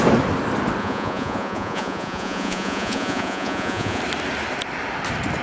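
Steady road traffic noise from cars driving along a multi-lane road, a little louder just at the start.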